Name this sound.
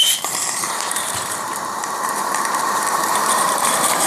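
model steam locomotive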